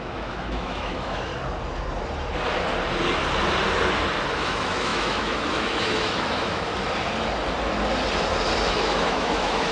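Märklin model train running on its track: a steady whirring and rattling of motor and wheels on the rails, louder from about two seconds in.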